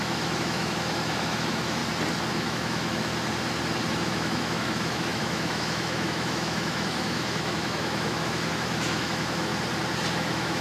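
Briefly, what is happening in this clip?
Steady low drone of idling engines and ground equipment on an airport ramp, even throughout.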